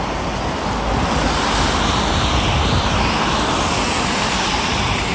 Sound effects > Vehicles
Car passing 12
drive, car, road, hervanta, tampere, outdoor, engine